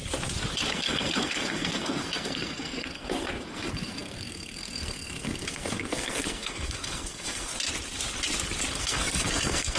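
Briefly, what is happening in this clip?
Mountain bike rolling over a dirt, gravel and rock singletrack: tyre noise with frequent rattles and knocks from the bike as it crosses rocks and roots. The loudness rises and falls with the terrain.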